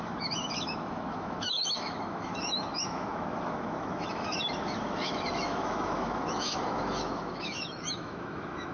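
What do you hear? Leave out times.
Rainbow lorikeets feeding, giving many short, shrill chattering calls, one after another.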